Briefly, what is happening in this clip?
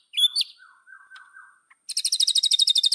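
White-rumped shama (murai batu) singing.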